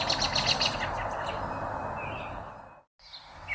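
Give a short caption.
Songbirds chirping and singing over a steady background hiss.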